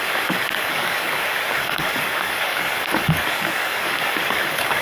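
Steady rain falling, with scattered sharp ticks of drops striking close by at irregular intervals.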